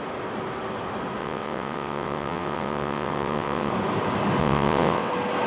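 Train approaching along the track, its running noise growing steadily louder.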